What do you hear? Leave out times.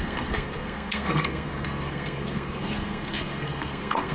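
Scattered light metallic clicks and clinks of a steel T-wrench and an aluminium radiator knocking against scooter engine parts as they are handled, over a faint steady low hum.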